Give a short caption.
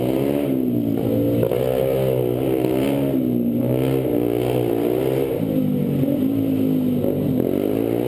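Small mini dirt bike engine heard from on board, revving up and down over and over as the bike accelerates out of and brakes into tight turns.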